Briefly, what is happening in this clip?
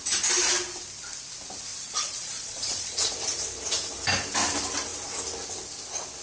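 Silicone spatula stirring poha (flattened rice) in a steel kadai: irregular scraping and knocking against the pan, with a few sharper clanks.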